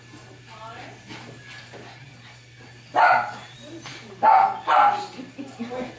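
A small dog barking three times in the second half, the last two barks close together.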